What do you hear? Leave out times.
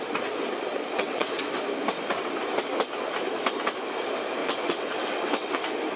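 A 750 mm narrow-gauge steam train running along the line, heard from on board: a steady rolling noise of wheels on rail, with scattered clicks and clatter.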